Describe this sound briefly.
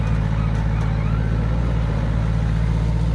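Sumitomo S160 excavator's diesel engine running steadily under load as it digs a muddy, water-filled ditch.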